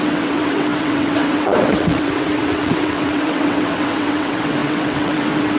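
Steady background hum and hiss of a large room, with one sharp knock about one and a half seconds in.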